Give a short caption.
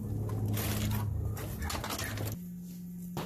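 Aluminium foil crinkling as gloved hands handle it, with two sharp clicks shortly before it stops.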